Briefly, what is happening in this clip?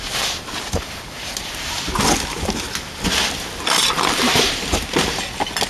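Cast resin orgonite pieces, plastic trays and a silicone mould knocking and clinking together as they are handled in a cardboard box. Irregular clatter with several louder knocks and a few longer rattling stretches.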